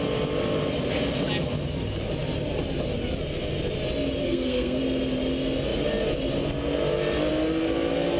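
BMW M3 Compact rally car's engine heard from inside the cabin at racing pace, over a steady roar of road and tyre noise. The revs drop and hold low for a bend about three and a half seconds in, then climb through several quick upshifts on the following straight.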